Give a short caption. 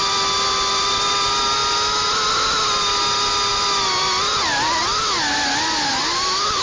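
FPV quadcopter's brushless motors and propellers whining loudly as heard from on board, the pitch rising and falling with the throttle.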